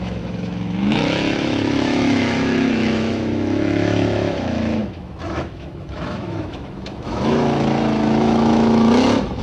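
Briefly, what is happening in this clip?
Formula Offroad hillclimb buggy's engine revving hard on the climb, its pitch rising and falling again and again as the throttle is opened and lifted, with several short dips where it backs off.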